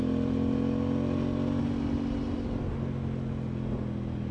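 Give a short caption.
Aprilia Tuono 660's parallel-twin engine under way, its pitch climbing slowly as the bike accelerates and dropping back several times.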